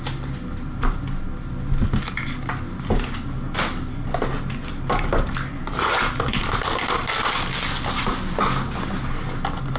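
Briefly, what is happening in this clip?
Trading-card packaging being torn open and crinkled by hand, in several short tearing bursts among light clicks and shuffles of cards being handled.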